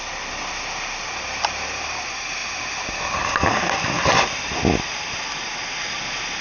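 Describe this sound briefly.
Steady hiss of a waterfall's falling water and spray close by.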